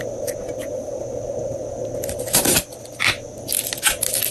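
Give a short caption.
Glitter slime being handled by hand: runs of sticky clicking and crackling as it is pressed, pulled and squeezed.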